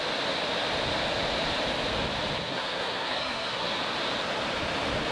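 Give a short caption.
Steady rush of tropical-storm wind and waves, with the wind buffeting the microphone.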